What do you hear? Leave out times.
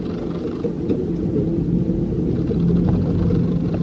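Low, steady rumble inside an Airbus A321's cabin as it is pushed back from the gate, growing slightly louder.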